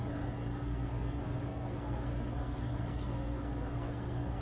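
A steady low hum with a fainter, higher steady tone above it and a light hiss, unchanging throughout; a faint click near the end.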